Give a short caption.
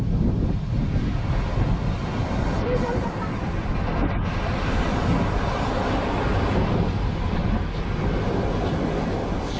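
Strong tropical-storm wind gusting on the microphone over heavy surf breaking against the seawall and rocks.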